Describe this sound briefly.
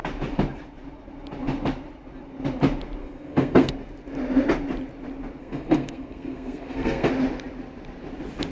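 Inside a Class 156 Sprinter diesel multiple unit under way.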